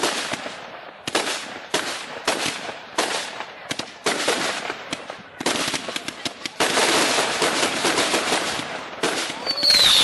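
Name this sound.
fireworks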